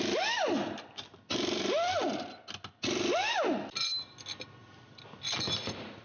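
Pneumatic wrench run in three short bursts of about a second each, its pitch rising and falling with every pull of the trigger, as it loosens the bearing cap bolts on a differential third member. A short clatter about five and a half seconds in.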